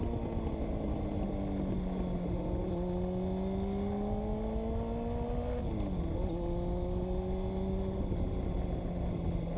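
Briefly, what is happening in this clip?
Honda CBR600 F3's inline-four engine, heard close to its exhaust while the bike is ridden.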